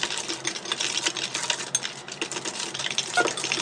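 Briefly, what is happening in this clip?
Dry cement and sand being mixed by hand in stainless steel bowls: a gritty scraping and rustling.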